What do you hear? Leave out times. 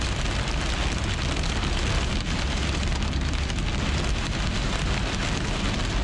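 Heavy storm rain pelting a car's windshield and roof, heard from inside the moving car, with a steady low road rumble underneath.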